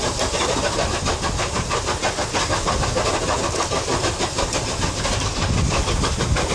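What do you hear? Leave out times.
Two QJ 2-10-2 steam locomotives double-heading a heavy freight train, their rapid exhaust beats and hiss of steam sounding together as they work hard up a steep grade.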